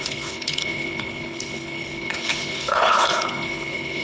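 Knipex pliers wrench handled against a small nut: a few light metal clicks, then one louder clack about three seconds in, over a steady electrical hum.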